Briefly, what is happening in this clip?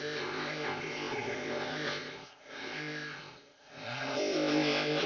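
Gas-powered string trimmer running at high revs while edging grass along a sidewalk.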